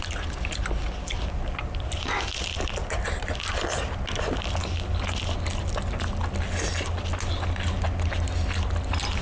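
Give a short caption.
Close-up eating of green masala chicken by hand: chewing, biting and tearing meat off the bones, with many short crunches and snaps.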